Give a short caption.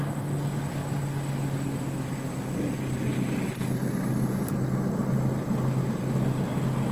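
Distant diesel locomotive hauling a passenger train.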